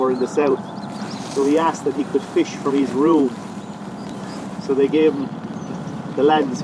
Ballynaraha, Co. Tipperary, Ireland - Ralph Boat Trip
Sounding Lines
by artists Claire Halpin and Maree Hensey
31 March 2014, ~13:00